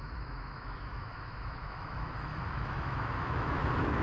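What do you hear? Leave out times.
A car passing on a road.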